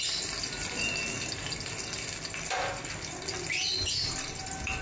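Chicken tikka piece sizzling in ghee in a frying pan, a steady hiss with a single sharp tap a little past halfway.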